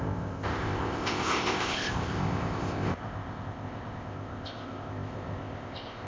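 City street traffic: a vehicle passing close, a loud rushing noise for about two and a half seconds that cuts off abruptly about three seconds in, leaving a lower steady street hum.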